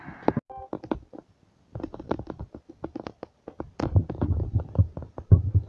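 Handling noise on a handheld microphone: irregular clicks and scratches, with low thumps joining about four seconds in.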